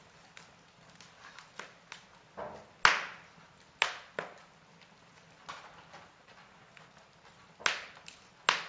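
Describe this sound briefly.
Wood logs burning in an open fireplace, crackling with sharp, irregular pops over a faint steady hiss.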